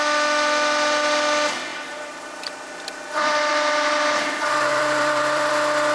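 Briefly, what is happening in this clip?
Cincinnati hydraulic CNC press brake cycling, its hydraulic system whining in a steady, horn-like tone during each ram stroke.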